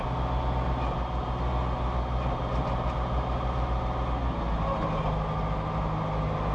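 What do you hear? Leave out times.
County tractor's diesel engine running steadily while ploughing, heard from inside the cab.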